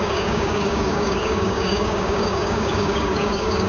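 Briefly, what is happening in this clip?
Steady insect buzzing, like bees, with a quick, even series of high chirps over it and scattered fainter high calls.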